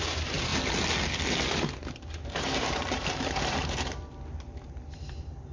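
Plastic instant-noodle packets crinkling and rustling as they are handled and set into a clear acrylic organizer bin, in two spells, the second ending about four seconds in.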